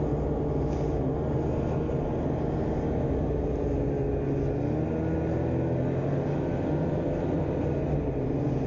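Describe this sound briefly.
Snowmobile engine running steadily at trail speed, its pitch dipping and rising slightly a few times as the throttle changes.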